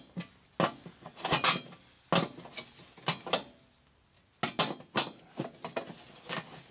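Adjustable wrench turning a nut on a bolt through a metal wood stove, with irregular metallic clinks and clanks of steel on steel, some with a short ring, in small clusters. The sound cuts off abruptly near the end.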